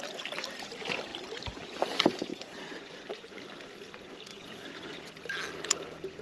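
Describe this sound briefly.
Water trickling and dripping off a wet landing net and a freshly netted walleye, with small knocks and rattles of the net and fish being handled on a boat deck.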